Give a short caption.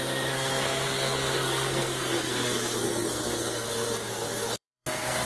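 Fountain jets spraying and splashing into a pool, a steady rush of falling water.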